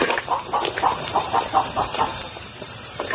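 Chickens clucking: a quick run of short calls, about four a second, with a few more near the end. A faint ladle scraping in an aluminium pan sits underneath.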